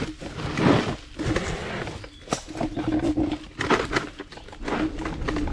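MS Energy X10 electric scooter clattering and knocking as it rides over a bumpy dirt forest track, with irregular thumps and rattles. A low steady hum comes and goes through the second half.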